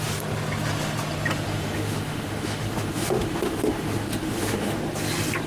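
Food being handled in a styrofoam takeout box: a few short clicks and soft squishes, clustered about three to three and a half seconds in, over a steady low hum.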